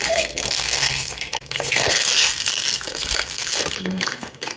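Packaging being crinkled and rustled by hands unwrapping toy parts, a dense run of crackles with some tearing, busiest about two seconds in.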